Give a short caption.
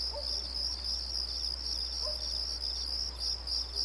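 Insects trilling in a continuous, high, rapidly pulsing chorus, with a few faint, short, lower-pitched calls here and there.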